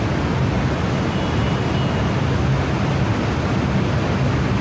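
Steady background hum and hiss with a low drone and no sudden sounds.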